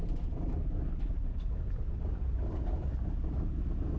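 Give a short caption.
Steady low rumble of a vehicle on the move.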